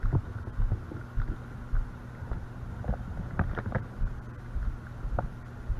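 Footsteps of a person walking on a dirt-and-gravel track, heard as dull irregular thumps through a body-worn camera, with a few sharp clicks about three and a half seconds in.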